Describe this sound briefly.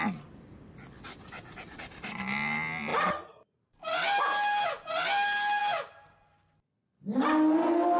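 Cattle mooing over and over.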